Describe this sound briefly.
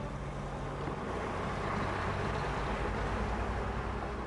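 Articulated truck's diesel engine running as the truck pulls away and turns past, a steady low drone.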